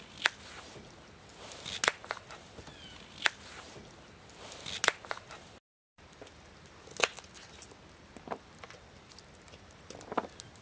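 Knife cutting whole sweet potatoes on a thin plastic cutting board: sharp knocks every second or two as the blade goes through and hits the board.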